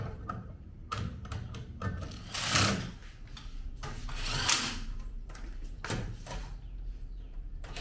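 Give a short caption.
Scattered knocks, clunks and scrapes from a steel rolling tool cabinet being tipped over and fitted with casters, with several short bursts of a cordless drill driving the caster screws.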